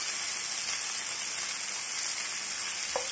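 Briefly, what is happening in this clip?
Sliced onions sizzling steadily as they fry in hot oil in a non-stick pan, stirred with a wooden spatula.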